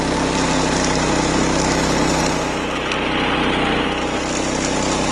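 Wing mower's small engine running at a steady speed while mowing grass, with a slight dip in loudness about halfway through.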